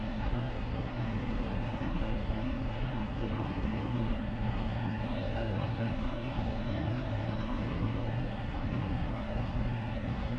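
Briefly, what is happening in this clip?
John Deere 6215R tractor's six-cylinder diesel engine running at a steady speed under work, with no change in pitch or level.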